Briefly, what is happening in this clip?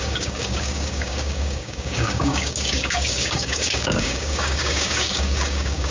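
Shallow water splashing and dripping in irregular bursts.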